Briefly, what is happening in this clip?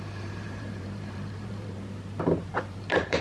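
Small hard objects handled and set down on a table.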